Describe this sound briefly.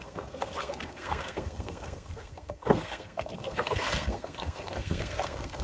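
Wind buffeting the microphone over water lapping and splashing against a kayak, in uneven gusts and slaps with a few louder splashes.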